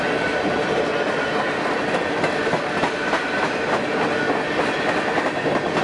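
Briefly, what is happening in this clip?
Freight train of open-top hopper cars rolling past at close range: steel wheels clicking over the rail in a dense, continuous rhythm, with steady ringing tones over the rumble.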